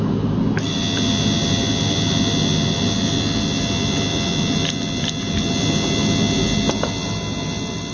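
Small circulation pump and tabletop ultrasonic cleaner running with water churning in a glass jar, a steady low hum. About half a second in, a higher hiss with steady whining tones joins and holds.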